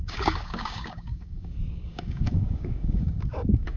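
A largemouth bass tossed back into the lake, hitting the water with a short splash about half a second in.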